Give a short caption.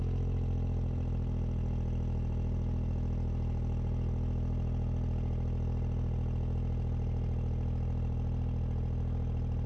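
Autozam AZ-1's F6A turbocharged three-cylinder engine cold-started: the starter cranks briefly.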